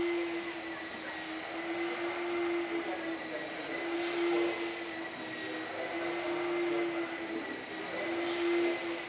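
Steam-driven electricity generating set running: a steady low hum with a high, even whine over it and a hiss that swells several times.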